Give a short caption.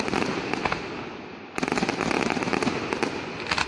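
Fireworks display.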